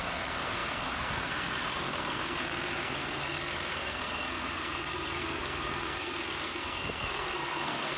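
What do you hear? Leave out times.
New Holland tractor's diesel engine running steadily, heard from inside the cab.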